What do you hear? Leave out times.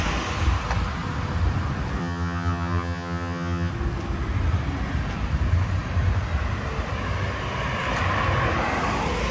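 City road traffic: cars passing one after another, each swelling and fading over a steady low rumble.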